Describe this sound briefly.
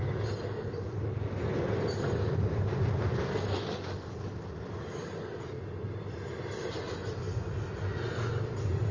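Double-stack container well cars of a freight train rolling past close by.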